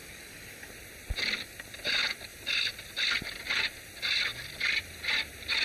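Rhythmic scraping strokes of a woodworking tool shaving a wooden chair leg, about two a second, starting just over a second in, against a steady background hiss.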